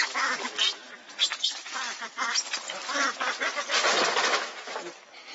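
Macaques screaming: a string of shrill, high calls, each rising and falling, then a harsher, denser scream about three and a half seconds in that dies away near the end.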